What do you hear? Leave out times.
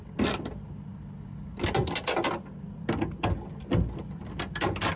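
Ratchet with a long extension working the tail-light mounting bolts inside a car's trunk lid: scattered sharp clicks and knocks.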